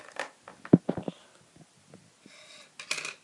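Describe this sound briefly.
Small plastic toy pet figures and toy furniture being handled on a dresser top: scattered light taps, clicks and rustles.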